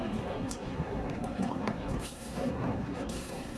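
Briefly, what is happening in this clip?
Close-miked chewing with small wet mouth clicks.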